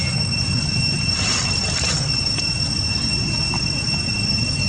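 Steady high-pitched insect buzzing over a low background rumble, with a few brief rustles about one and a half seconds in.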